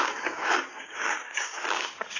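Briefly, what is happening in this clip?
Biting and chewing purple crunchy block ice coated in heavy cream: a steady run of sharp, crisp crunches as the ice breaks between the teeth.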